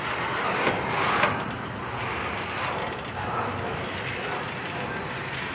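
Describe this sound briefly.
Double-stack intermodal train's well cars rolling past: steel wheels running on the rails with a steady rattle, and irregular sharp clanks and clicks from the cars and wheels.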